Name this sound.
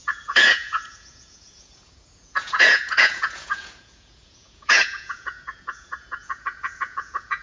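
junglefowl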